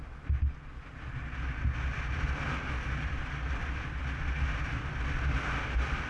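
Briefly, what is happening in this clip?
A Honda CR500 two-stroke single-cylinder dirt bike ridden down a rough dirt trail, heard through a helmet-mounted camera: wind rumble on the microphone with many dull thumps from the bumps.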